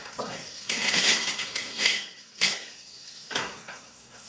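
Butter caramel sizzling in a copper pan while a fork is stirred and scraped over the pan bottom in a few short strokes.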